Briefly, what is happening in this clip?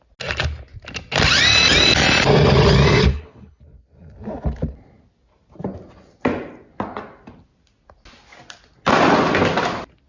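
Power driver unscrewing bolts in a series of short whirring bursts.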